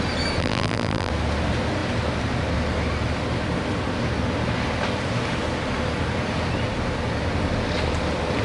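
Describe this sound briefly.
Steady low engine rumble of a harbour ferry under way, heard from a distance.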